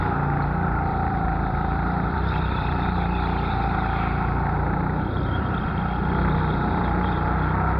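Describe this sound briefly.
Go-kart engine running under load through a lap, its pitch rising and falling as the throttle opens and lifts through the corners.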